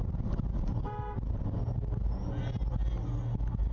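Low, steady engine and road rumble of a car driving in traffic, with a short car-horn toot about a second in.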